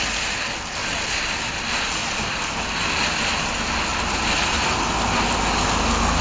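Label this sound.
firework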